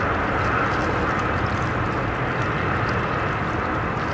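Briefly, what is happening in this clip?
Distant container freight train rolling past along the far side of a river, a steady rumble and wheel noise that slowly fades as the train moves away.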